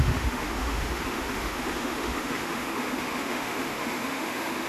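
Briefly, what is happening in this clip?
Steady rush of running water from a small waterfall pouring into a rock pool.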